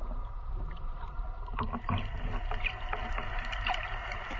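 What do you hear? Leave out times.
Muffled underwater sound picked up by a submerged snorkelling camera: a steady low rumble of moving water.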